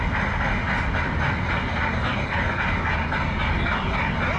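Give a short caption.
G scale model train running on garden railroad track: a steady stream of clicking from the wheels over the rails with a hiss, growing a little louder as it nears.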